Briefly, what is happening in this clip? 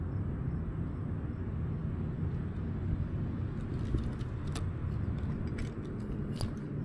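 Steady low outdoor rumble.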